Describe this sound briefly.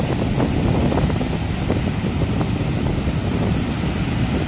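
Ocean surf breaking and washing up a sand beach, with wind buffeting the microphone as a heavy low rumble.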